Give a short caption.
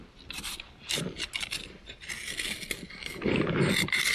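Fishing tackle being handled: scraping and rubbing with many sharp clicks and rattles.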